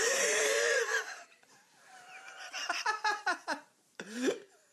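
Men laughing. A loud, breathy laugh lasts about a second and a half, then a run of quick ha-ha bursts comes about three seconds in. It is laughter at the tingle of an electric muscle stimulator on a forearm.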